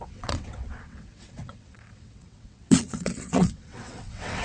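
Soft scrapes, knocks and rustles of someone moving about on carpet and handling a camera, with a cluster of knocks about three seconds in and a rustle that swells near the end.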